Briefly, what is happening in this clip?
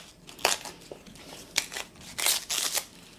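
Kitchen prep sounds: potatoes handled and cut, with sharp knocks of a knife on a wooden board.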